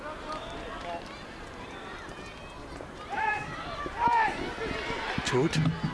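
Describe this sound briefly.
Football players shouting to each other on the pitch during open play.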